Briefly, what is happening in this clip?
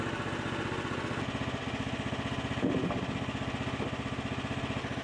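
Portable band sawmill's 14 hp engine running under load while the blade saws a log, its note shifting a few times.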